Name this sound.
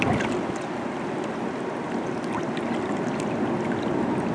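river water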